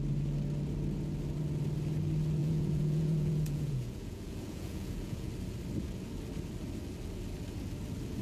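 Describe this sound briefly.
Inside a moving car on a wet road: a steady low rumble of tyres and engine, with rain on the car.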